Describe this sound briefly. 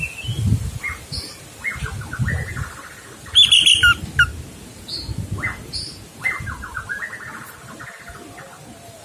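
Caged green leafbird (cucak ijo) singing.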